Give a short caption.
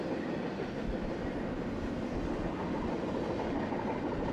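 BNSF double-stack intermodal freight train's well cars rolling past, steel wheels on rail making a continuous rumble with clickety-clack.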